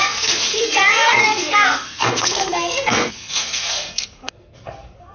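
Young children chattering and calling out over one another. The voices stop about three and a half seconds in, followed by a couple of sharp clicks.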